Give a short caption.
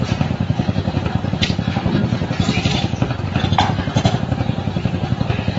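Steel pot of water heating on a gas burner and coming up to the boil: a steady, low, fast-pulsing rumble with scattered small ticks and pops.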